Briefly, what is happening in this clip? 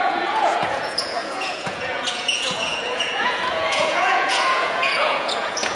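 Basketball being dribbled on a hardwood gym floor, with the voices of players and spectators throughout, echoing in a large gymnasium.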